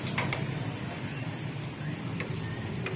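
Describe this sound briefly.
Steady low rumble and hiss of a busy food stall, with several sharp clicks of a knife and utensils against a steel griddle as buns are sliced and laid out.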